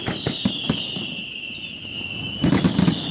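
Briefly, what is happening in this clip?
Daytime fireworks display.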